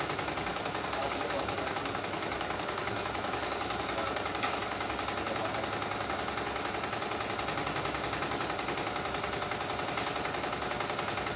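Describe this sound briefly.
CNY E900 computerized embroidery machine stitching a design: a steady, rapid chatter of needle strokes as the hoop carriage steps the fabric about. It is a test run after a mainboard replacement, and the machine runs without stopping.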